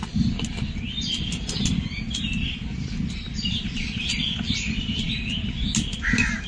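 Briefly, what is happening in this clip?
Birds chirping and calling.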